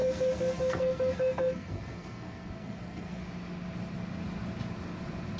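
MTR M-Train door-closing warning: rapid high beeps, about six a second, with two knocks near the end. The beeping stops about one and a half seconds in, leaving the train's steady low running hum as it pulls out of the station.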